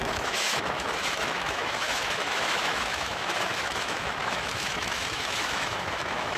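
A steady, even rushing noise without any clear tone or distinct strikes.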